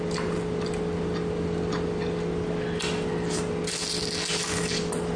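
Close-up eating and food-handling sounds from fingers working sauce-coated seafood in a bowl of sauce: a few soft clicks, then a short cluster of wet, squishy crackling about four seconds in. A steady low hum runs underneath.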